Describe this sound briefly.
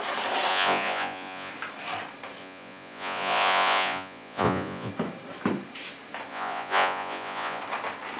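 Clear plastic clamshell packaging crackling, clicking and rustling as it is pried open and handled.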